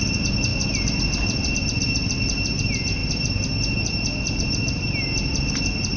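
Forest birds and insects: a short downward-sliding bird call repeats about every two seconds over rapid high ticking trills and a steady high-pitched insect drone, with a steady low rumble beneath.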